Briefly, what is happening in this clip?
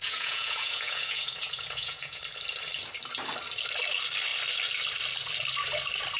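Hard-boiled eggs frying in hot oil in an aluminium pressure cooker, sizzling and spattering loudly in several spells that start and stop abruptly.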